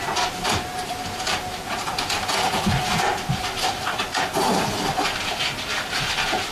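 Irregular clicks, taps and rustles of a cardboard box and its packaging being handled, with a sharper knock about four seconds in.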